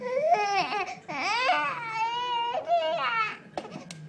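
Infant fussing and crying: a run of high, wavering wails and whimpers that rise and fall in pitch, followed by a short sharp click near the end.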